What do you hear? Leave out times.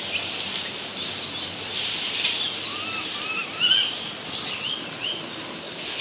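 Small birds chirping, with many short arched calls repeating throughout over steady outdoor background noise.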